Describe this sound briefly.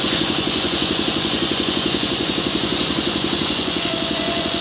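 Band sawmill running steadily with a fast, even engine-like pulsing and a constant high hiss as mahogany is fed through the blade.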